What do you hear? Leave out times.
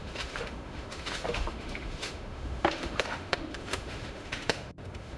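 Footsteps crunching over dry debris.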